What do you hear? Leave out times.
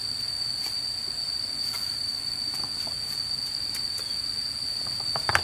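A steady high-pitched insect drone runs throughout, with clusters of quick sharp taps several times, a few to each cluster, from a steel masonry trowel knocking and scraping on stones and cement mortar, plus a few duller knocks.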